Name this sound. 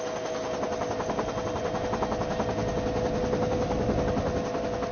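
minigun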